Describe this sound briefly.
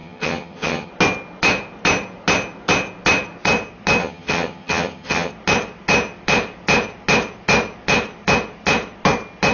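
Cross pein hammer striking a hot steel leaf on an anvil, texturing its veins.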